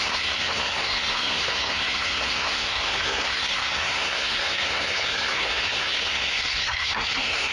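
Water splashing steadily from a pipe running into a full plastic bucket and from the bucket's overflow pouring over its lip into the aquaponics tank below.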